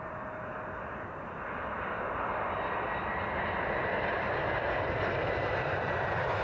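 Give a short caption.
Airbus A321 jet engines on final approach to landing.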